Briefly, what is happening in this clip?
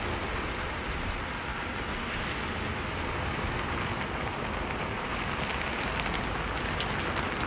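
Steady rain falling, an even soft hiss with a few faint drip ticks.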